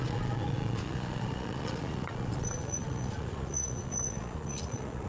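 Steady low outdoor background hum, with one sharp click a little over two seconds in and a faint high whine through the middle.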